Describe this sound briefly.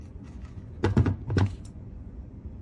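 Paper and craft materials being handled on a tabletop: faint scattered rustles and light ticks over a low steady hum.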